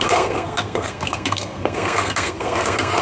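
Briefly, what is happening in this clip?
A metal spoon stirring liquid kadhi in a pressure cooker, scraping and sloshing, with sharp clinks of metal on the pot.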